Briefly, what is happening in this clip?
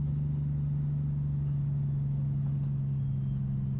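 Cummins ISX diesel engine of a 2008 Kenworth W900L truck running under load, heard from inside the cab.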